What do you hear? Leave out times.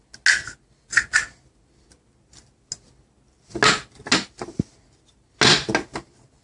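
Large plastic toy building bricks clacking and knocking together as a toddler handles them and presses them on and off each other, in irregular clicks with short pauses between.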